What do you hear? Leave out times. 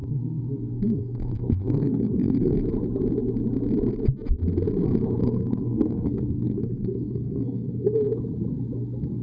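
Muffled underwater sound in a swimming pool.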